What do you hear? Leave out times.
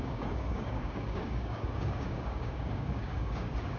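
Empty log wagons of a freight train rolling past, their wheels rumbling and clattering on the rails with a faint high squeal.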